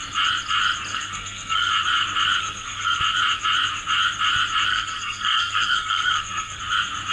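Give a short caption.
A chorus of frogs calling in rapid trains of pulsed croaks.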